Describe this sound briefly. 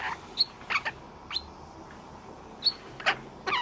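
Birds calling: about twenty short, sharp, high chirps and squeaks, scattered irregularly.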